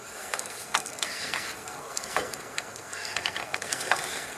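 Hand work on a Ford F-150's serpentine belt drive with the engine off: a wrench levering the belt tensioner while the rubber belt is fed over the pulleys, giving a few scattered clicks and light scraping.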